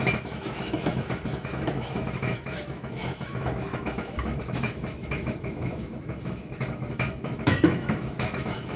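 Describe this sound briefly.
A spoon stirring soup in a stainless steel pot, knocking and scraping against the pot's sides in irregular clinks.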